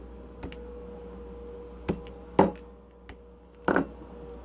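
A wooden dowel and block knocking on a tabletop: a few scattered knocks, the loudest about two and a half seconds in and a quick double knock near four seconds, over a steady background hum.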